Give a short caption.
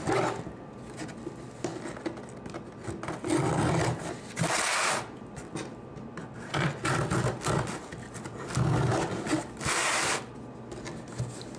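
Packing tape being slit and torn off a cardboard shipping box, with cardboard flaps scraping as they are opened, in a run of irregular rustles and rips with a few louder tears.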